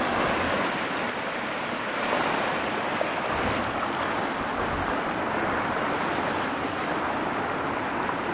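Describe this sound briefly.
Small stream water cascading over rocks and a low stone weir into pools, a steady splashing rush.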